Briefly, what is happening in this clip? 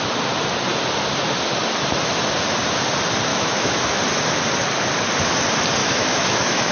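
Surf washing in over a wide, flat sandy beach: a steady, even hiss of shallow breaking waves.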